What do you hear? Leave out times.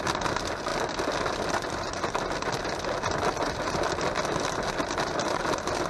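Heavy rain and hail pelting a car's roof and windscreen, heard from inside the moving car: a loud, dense, steady clatter.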